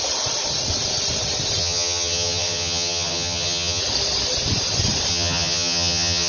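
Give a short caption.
4-axis CNC router's X and Y axes travelling back to the home position: a faint low motor hum under a steady hiss.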